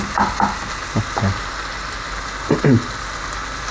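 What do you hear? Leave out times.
Crumbled sausage meat sizzling steadily in a frying pan, with a wooden spatula knocking and scraping against the pan a few times as the meat is broken up and stirred.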